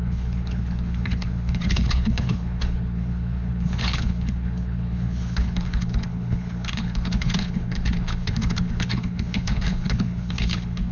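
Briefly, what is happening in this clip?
Typing on a computer keyboard.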